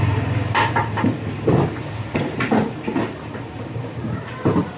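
Phones and phone boxes being handled on a glass shop counter: a series of irregular light knocks and clacks, the loudest about halfway through.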